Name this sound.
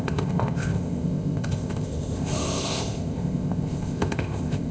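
steam cleaner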